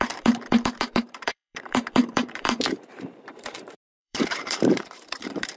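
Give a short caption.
Steel claw hammer tapping a small metal pin into the edge of a 3D-printed plastic tile.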